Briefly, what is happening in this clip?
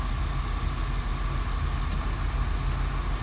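Twin diesel engines of a motor yacht idling steadily with a continuous low rumble, as the boat eases out of its slip.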